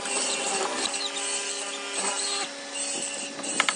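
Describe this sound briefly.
Benchtop hollow-chisel mortiser running, its square chisel boring mortises into a wooden beam.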